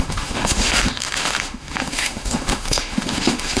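Thin Bible pages rustling as they are leafed through, a run of short, soft crinkles and flicks.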